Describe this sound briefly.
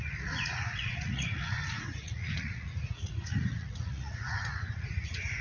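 Birds calling outdoors.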